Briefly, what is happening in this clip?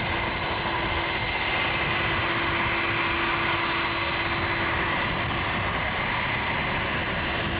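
Twin jet engines of a Boeing 767-300 running steadily at taxi power: a constant rush of jet noise with a high, steady whine on top and a lower hum that fades in and out.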